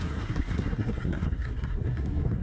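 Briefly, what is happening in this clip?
KTM enduro motorcycle engine running at low revs as the bike crawls over loose rock, with wind buffeting the microphone.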